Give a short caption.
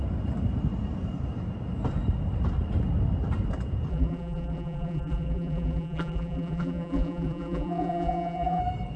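Class 40 diesel locomotive's 16-cylinder English Electric engine working hard ('thrash'), heard from a carriage behind it, with the rumble of the train on the rails. A steady high whistle.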